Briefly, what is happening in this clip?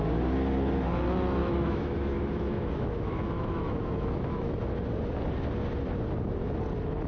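Side-by-side UTV race engine, heard from on board, running hard on sand: a loud, steady drone whose pitch swings up and down as the throttle is worked.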